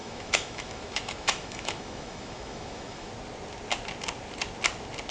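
Plastic Rubik's cube being turned layer by layer by hand: quick runs of sharp clicks, with a pause of about two seconds in the middle.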